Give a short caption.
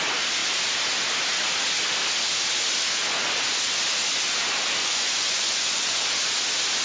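Freefall wind rushing over a camera's microphone.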